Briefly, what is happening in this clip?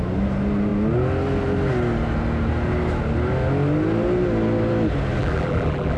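A motor vehicle under way, with steady loud road and engine rumble.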